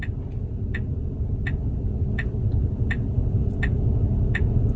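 A Tesla's turn-signal indicator ticking at an even pace, about three ticks every two seconds, over a low steady hum in the car's cabin.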